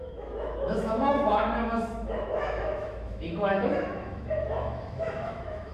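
A man's voice talking, the same speech pattern as the surrounding lesson narration, in words the recogniser did not write down.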